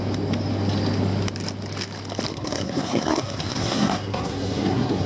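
Plastic fish-shipping bags crinkling and rustling as they are handled and pulled out of a packed box, with many small sharp crackles.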